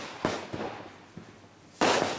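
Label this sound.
firework cake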